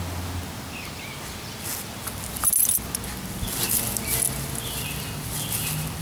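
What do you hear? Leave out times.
Dog rooting with its nose in grass: crackling rustles and clicks.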